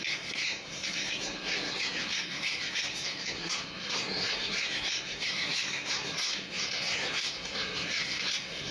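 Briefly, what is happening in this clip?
Long PVC conduit pipes clattering, tapping and rubbing against one another and a metal rack as they are handled, in many quick irregular clicks over a steady factory machine hum.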